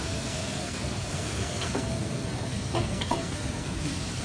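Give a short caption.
Food sizzling on a hot teppanyaki griddle.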